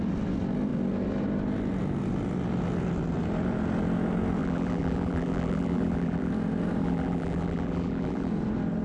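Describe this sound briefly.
Dirt bike engine running at a steady cruising speed, recorded from on the moving bike, one low even drone that holds the same pitch throughout.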